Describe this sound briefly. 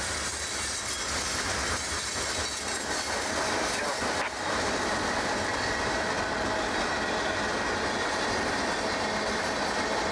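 Freight cars of a manifest train rolling past close by: a loud, steady rumble and rattle of steel wheels on rail, with thin high steady squeal tones from the wheels.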